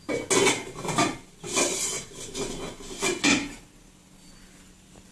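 Kitchen clatter of a metal kadai and its aluminium lid: several short knocks and scrapes as a wooden spatula works the pan, then a sharper clank near the end as the lid is set down on it.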